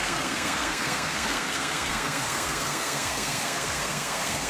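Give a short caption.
Small waterfall spilling down a rock face into a pool: a steady rush of falling water.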